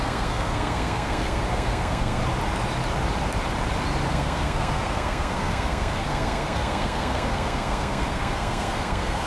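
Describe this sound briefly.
Steady outdoor background noise: an even hiss over a low rumble, with no distinct call or footstep standing out.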